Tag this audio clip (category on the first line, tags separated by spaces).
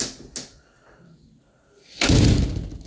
Sound effects > Objects / House appliances
Phone-recording shower close open door foley